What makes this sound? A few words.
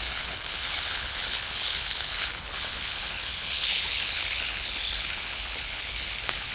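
steak sizzling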